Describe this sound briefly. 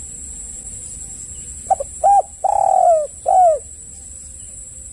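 Spotted dove (tekukur) cooing.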